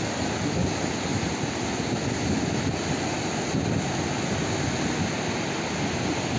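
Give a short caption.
Sea surf breaking and washing on the shore: a steady, heavy rushing.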